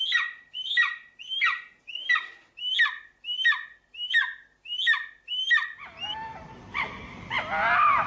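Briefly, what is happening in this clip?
A cat meowing, about ten separate meows that rise and fall in pitch.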